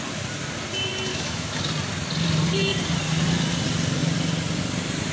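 Low, steady hum of a motor vehicle engine that grows louder about two and a half seconds in and then holds, with a few faint short high-pitched tones.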